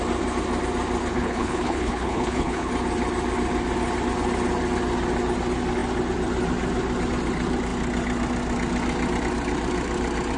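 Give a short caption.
Tractor diesel engine running steadily, driving a PTO water pump through its power take-off.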